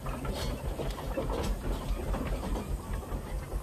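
Steam road locomotive, such as a traction engine, running with a steady low rhythmic beat.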